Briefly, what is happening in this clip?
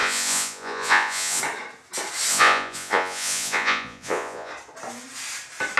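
Small laminated wooden board panels being handled and stacked on one another: repeated clacks of board on board with scraping as they slide into the pile.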